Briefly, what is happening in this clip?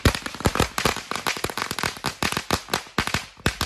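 Two Black Cat Cat Tails crackling whips (magic whips) burning together: a rapid, dense, very loud run of sharp crackles and pops.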